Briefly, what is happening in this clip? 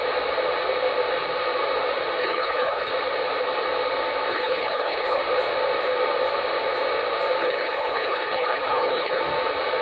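SSB CB radio receiving on channel 38 lower sideband: its speaker gives a steady hiss of band static, with faint steady whistling tones running through it.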